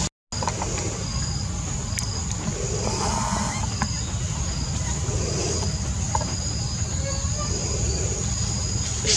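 Insects droning steadily at a high pitch, with a short higher chirp repeating roughly every two-thirds of a second, over a faint low outdoor rumble. The sound drops out completely for a moment about half a second in.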